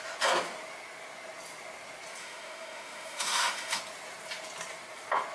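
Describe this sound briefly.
Kitchen knife cutting raw tuna on a cutting board.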